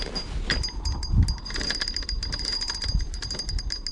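Spinning reel ticking rapidly and irregularly while a large sturgeon is played on a bent rod, over a low rumble.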